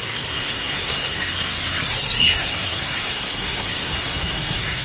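Scattered small bird chirps over a steady background hiss, with a quick run of high, falling chirps about two seconds in.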